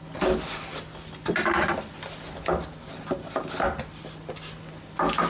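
Rigid cardboard box being handled and opened by hand: a handful of short scrapes, rubs and light knocks as the lid slides off the tray and the box is set on the table.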